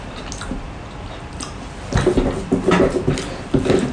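Spatula scraping and tapping inside the plastic bowl of a food processor, with a few light clicks at first and then a run of short scraping strokes from about halfway through.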